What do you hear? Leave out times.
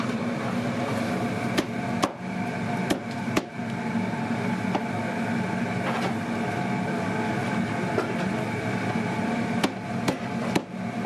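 Steady hum of commercial kitchen machinery, with a few sharp knocks, mostly in pairs, of a cleaver chopping jerk chicken on a plastic cutting board.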